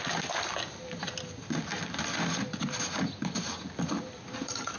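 Plastic petrol canister and its screw cap being handled and unscrewed, ready to fill a chainsaw's fuel tank: a scattered run of small clicks and knocks.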